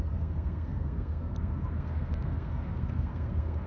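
Steady low rumble of a car's engine and tyre noise heard from inside the cabin while driving at speed.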